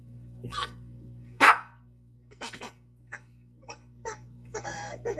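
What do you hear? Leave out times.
A six-month-old baby laughing in short squeals and giggles while a small dog barks a few times at her.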